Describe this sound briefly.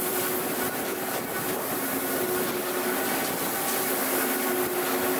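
Tractor engine running steadily under load, driving a Kuhn Knight VT180 vertical feed mixer through its 1000 PTO, with the mixer's drive turning.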